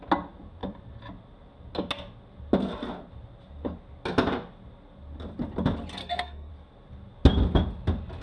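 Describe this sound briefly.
Irregular sharp metal knocks and clanks from a Honda MRVA automatic transaxle's case being pried loose with a long screwdriver and lifted off the gear train.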